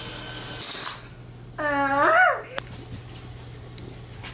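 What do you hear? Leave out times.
Small toy drone's propeller motors whining steadily with a high-pitched hum.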